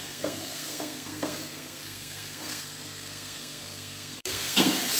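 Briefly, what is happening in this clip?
Grated carrots frying and sizzling in a nonstick pot while a wooden spatula stirs them, with repeated short scrapes and knocks against the pan. The sizzle turns louder abruptly and later drops back a few times.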